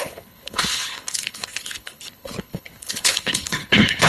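Foil wrapper of a Carddass booster pack crinkling as it is handled, with a run of louder sharp crackles near the end as the pack is torn open.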